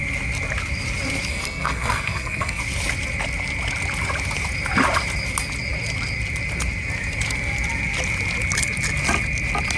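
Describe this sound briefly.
Otters chewing and crunching fish: scattered wet clicks and smacks.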